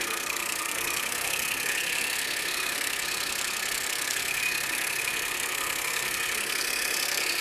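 Toyota Crown V6 engine idling, with a rapid, even 'da-da-da' ticking from the valvetrain. This is the lifter tick of hydraulic lash adjusters losing pressure: their small oil passages are clogged with sludge and carbon.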